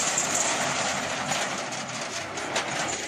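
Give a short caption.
Rolling steel shop shutter being pulled down, a long, steady metallic rattle.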